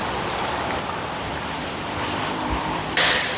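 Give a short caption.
Heavy rain falling steadily during a thunderstorm.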